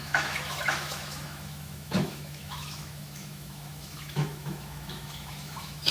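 Shallow bathwater splashing as a person moves about in a bathtub: a few separate splashes, about two seconds in, about four and a half seconds in, and a longer one about six seconds in, over a steady low hum.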